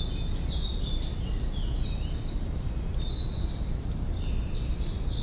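Small garden songbirds giving short, high chirping calls in little groups of notes, some falling slightly in pitch, over a steady low rumble.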